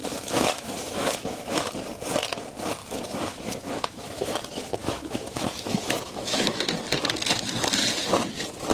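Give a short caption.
Freezer frost scraped up with gloved hands and bitten into. A loud, dense run of crisp crackling and scraping.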